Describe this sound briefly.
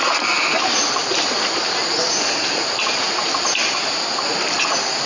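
Steady high-pitched insect chorus from the surrounding forest, with scattered short clicks and ticks.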